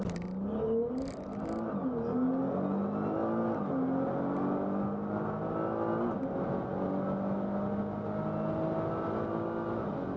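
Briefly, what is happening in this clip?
Nissan GT-R engine heard from inside the cabin. It runs low and steady at the drag strip start line.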